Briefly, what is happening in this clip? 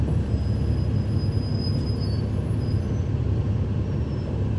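Cummins ISL9 diesel engine of a 2012 NABI 416.15 transit bus, heard from inside the cabin, running under way.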